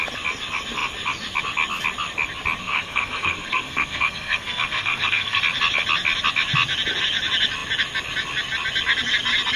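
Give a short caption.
A chorus of frogs calling in fast pulsed trills.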